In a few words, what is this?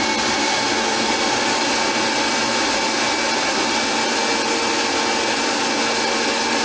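food processor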